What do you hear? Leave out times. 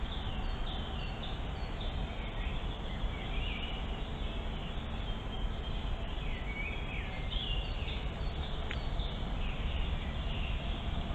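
Wildlife camera's microphone picking up a steady hiss and low rumble of woodland ambience, with faint small bird chirps scattered through.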